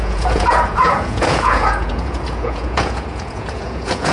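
A dog gives a few short yelps and whimpers as it pulls back against the leash, with a sharp click about one and a half seconds in.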